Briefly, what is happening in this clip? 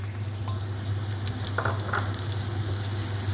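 Sliced onion and pepper sizzling as they sauté in a frying pan.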